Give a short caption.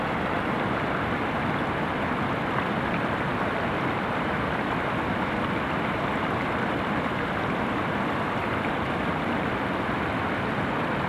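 Venta Rapid, the wide, low waterfall on the Venta river, rushing steadily with the unbroken noise of falling water.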